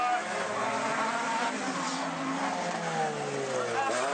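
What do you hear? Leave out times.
Several dirt-track autocross race cars running together, their engines revving up and down as they brake and accelerate around the track.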